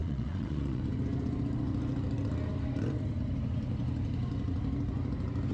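Motorcycle engine running at a fairly steady pitch, the 2016 Yamaha FZ-09's inline three-cylinder.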